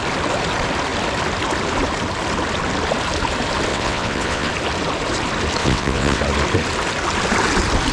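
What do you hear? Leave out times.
River running high and fast after heavy rain, a steady, even rush of fast water.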